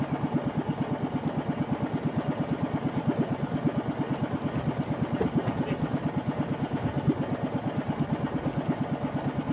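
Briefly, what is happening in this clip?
Small single-cylinder engine of a motorized outrigger fishing boat running steadily underway, a fast even pulsing drone.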